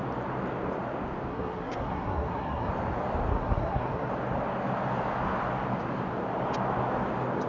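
Twin-engine widebody jet airliner taking off, its engines at takeoff thrust making a steady, distant rushing noise as it lifts off and climbs away. Wind buffets the microphone in low gusts, most strongly near the end.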